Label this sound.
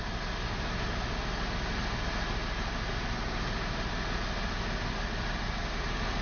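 truck engine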